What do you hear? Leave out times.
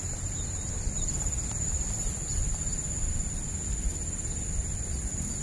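Insects shrilling steadily in grassland in one high, unbroken tone.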